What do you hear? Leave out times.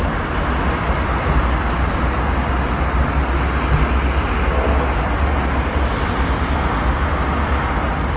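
Steady low rumble and hiss of dense, slow-moving city traffic on a multi-lane road interchange during a traffic jam.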